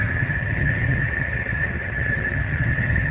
Sound effects > Natural elements and explosions
Wind blowing
Noise, Wind